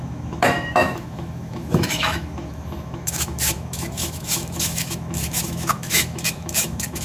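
Kitchenware sounds from straining freshly squeezed orange juice through a sieve into a bowl: two sharp clinks about half a second in and another a second later, then a run of quick scraping and tapping strokes against the sieve.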